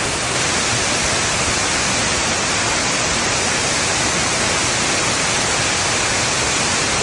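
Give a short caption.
Tiered waterfall spilling over rock ledges: a steady, hissy rush of falling water that does not change.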